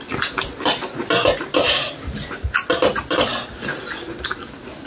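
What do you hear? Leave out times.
Mukbang eating sounds: chewing and lip smacks, with fingers mixing rice and scraping it across a steel plate.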